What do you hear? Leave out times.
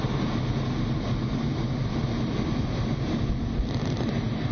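Steady cockpit noise inside a two-seat MiG-29 jet fighter in flight: its twin jet engines and the rushing air make an even, loud noise with a strong low hum that stays unchanged throughout.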